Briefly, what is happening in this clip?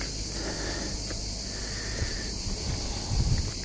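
Insects chirring steadily in one high, even band, with soft footsteps and leaf rustling on a leaf-strewn forest path.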